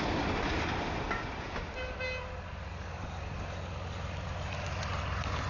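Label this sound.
diesel locomotive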